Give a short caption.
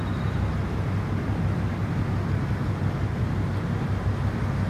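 Steady low mechanical drone with a continuous outdoor noise bed, unchanging throughout.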